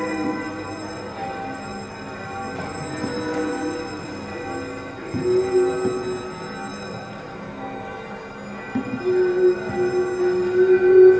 Český Krumlov, Tschechische Republik - Soundscape Atelier Egon Schiele Art Centrum (2)
Soundscape Atelier Egon Schiele Art Centrum (2), Široká 71, 38101 Český Krumlov
Český Krumlov, Czech Republic, 5 August 2012